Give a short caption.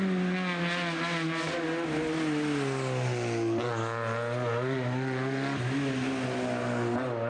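Ford Sierra rally car's engine at full throttle, its pitch climbing and dropping again and again as it shifts up and down through the gears.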